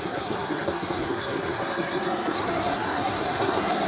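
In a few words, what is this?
coil winding machine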